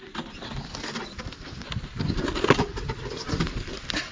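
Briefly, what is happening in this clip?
A plastic toy dump truck scraping and knocking against dirt and stones, with irregular clicks and short scrapes and a child's footsteps on gravel.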